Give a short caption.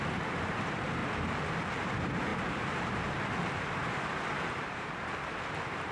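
Steady rain hissing during a thunderstorm.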